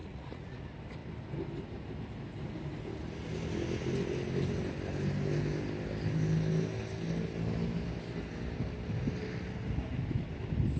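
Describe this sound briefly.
A motor vehicle passing, its engine note rising and falling over a low rumble.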